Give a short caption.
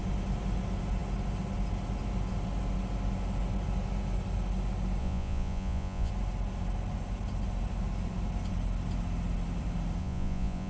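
Semi-truck diesel engine running steadily with a low drone.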